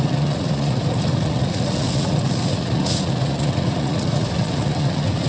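Fishing boat's engine idling steadily with a low, even drone, while the wet net is hauled in over the side.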